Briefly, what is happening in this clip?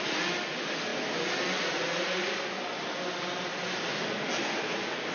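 Several 85cc two-stroke motocross bikes racing together, their engines revving up and down through the turns and jumps of an indoor dirt track.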